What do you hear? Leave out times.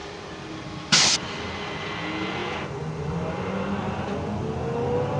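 Inside a moving city bus.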